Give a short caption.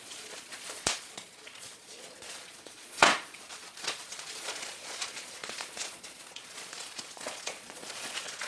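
Wrapping crinkled and torn off a deck of playing cards by hand: a continuous crackling rustle.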